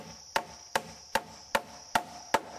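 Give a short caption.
Hammer driving nails through a metal hurricane strap into a wooden rafter.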